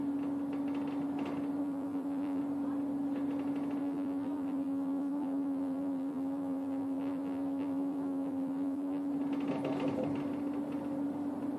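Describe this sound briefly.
Bus interior at cruising speed: the engine and drivetrain give a steady low drone over road and tyre noise.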